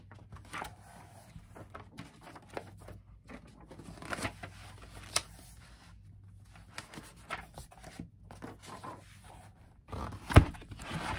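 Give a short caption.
Packaging of a new tablet case being opened by hand: cardboard and paper rustling and tearing, with scattered sharp clicks and taps as the box and case are handled.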